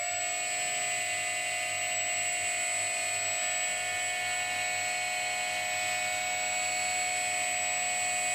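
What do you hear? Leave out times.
Parkzone P-47D model plane's brushless electric motor spinning its propeller.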